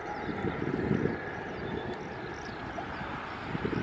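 Low, steady rumble of a distant Airbus A340-300's four jet engines at takeoff power as it rolls down the runway, mixed with wind buffeting the microphone.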